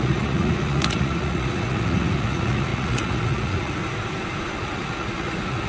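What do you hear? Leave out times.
Steady background hum with a few faint sharp clicks.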